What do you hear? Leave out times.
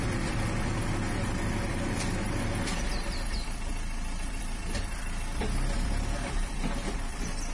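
Diesel tipper lorry's engine running while its hydraulic hoist raises the loaded dump bed to tip sand.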